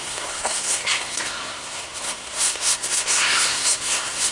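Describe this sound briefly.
Fingertips rubbing leather conditioner cream into a dyed leather holster, a soft dry swishing of skin on leather in repeated strokes.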